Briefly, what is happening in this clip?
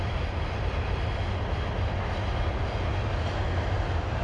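Freight train hauled by 3ES4K and 2ES4K electric locomotives passing.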